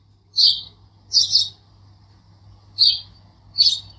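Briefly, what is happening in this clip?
Birdsong: clusters of quick high chirps with pauses between them.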